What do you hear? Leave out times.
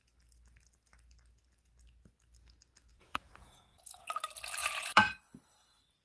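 Stainless steel pet bowls handled and set down.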